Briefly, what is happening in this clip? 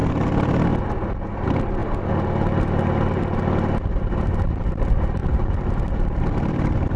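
Harley-Davidson Sportster 883's Evolution V-twin running under way through tapered mufflers with the baffles fitted, heard close beside the engine. The engine note shifts in steps several times during the ride.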